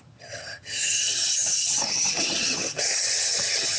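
Loud, breathy hissing made by a person's mouth, in three bursts: a short one, one of about two seconds, and one of about a second.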